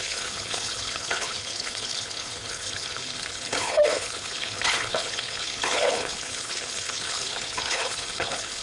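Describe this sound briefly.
Bitter gourd pieces frying in a metal pan with a steady sizzle.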